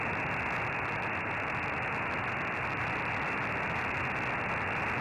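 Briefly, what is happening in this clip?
Steady shortwave static hiss from an AM receiver tuned to 15476 kHz: the station's signal is weak and buried in noise.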